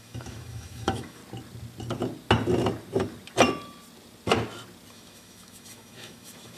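Metal clinks and knocks, about half a dozen, as the rotor of a 1.5 hp electric motor is slid into the stator frame and the end bell is seated against the housing; one clink rings briefly.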